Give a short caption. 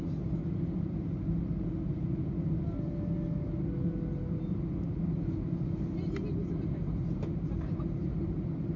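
Airbus A320-232's IAE V2500 turbofan engines at taxi power heard inside the cabin: a steady low rumble as the airliner taxis. Two brief faint tones.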